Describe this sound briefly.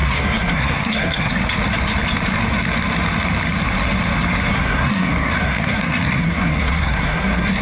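Nissan VQ35 3.5-litre V6 of an off-road racing buggy running under way at fairly steady revs, heard from on board along with a constant rush of noise.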